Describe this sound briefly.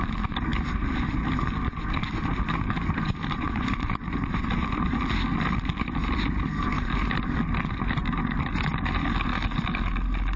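Quad bike engine running steadily while being ridden over rough pasture, with a few brief knocks from the bumpy track.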